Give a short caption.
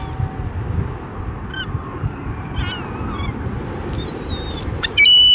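Gulls calling.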